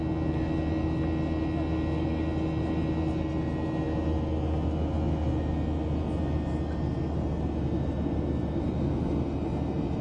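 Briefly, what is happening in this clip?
Steady cabin drone of a Boeing 737-800 in flight, heard from a passenger seat: its CFM56 jet engines and rushing air, with a constant hum and several held tones.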